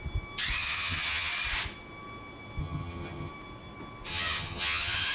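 VEX robot's electric arm motors whining as they raise the lift arm under autonomous control toward a set potentiometer height. There is one run of about a second, then two shorter runs near the end.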